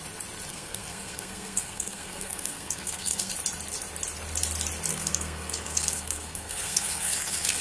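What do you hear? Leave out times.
Batter-coated potato vadas deep-frying in hot oil in a steel kadhai.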